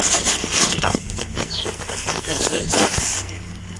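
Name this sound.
rooster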